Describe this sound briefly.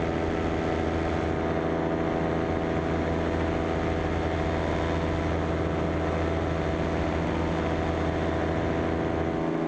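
Paramotor engine and propeller running steadily in flight.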